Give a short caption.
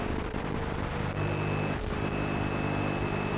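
ZMR-250 FPV quadcopter's motors and propellers running steadily, their pitch wavering slightly with throttle, heard through the onboard camera's microphone with a loud hiss, a steady high whine and a low buzzing hum.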